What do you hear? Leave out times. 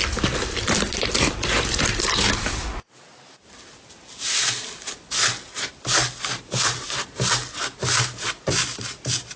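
Hands squishing, kneading and stretching slime, with dense wet clicks, pops and crackles.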